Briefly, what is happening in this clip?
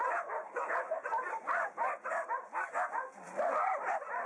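Many dogs barking at once: a dense, unbroken chorus of overlapping barks and yelps from a pack of kennelled dogs.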